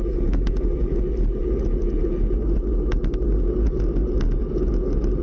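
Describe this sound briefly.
Wind rumbling on the microphone of a bicycle-mounted camera while riding, with tyre noise on pavement.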